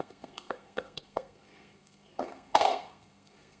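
A clear plastic container being handled on a kitchen counter: a run of light clicks and taps, then two louder rustling knocks about two and a half and three seconds in.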